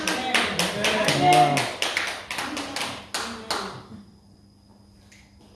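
Rhythmic hand clapping, about four claps a second, mixed with voices, stopping about four seconds in. A faint steady hum remains.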